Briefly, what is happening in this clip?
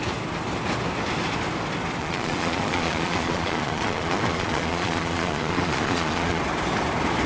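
Locomotive-hauled passenger train rolling past, its wheels clattering over the rail joints.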